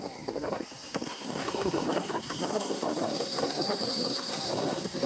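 A hooked chencaru (torpedo scad) thrashing against the boat's side as it is hauled aboard, an irregular run of quick knocks and slaps, over the steady noise of the boat's engine and wind.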